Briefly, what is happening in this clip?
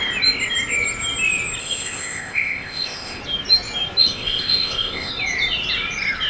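Many small birds chirping and singing together, overlapping short warbled calls.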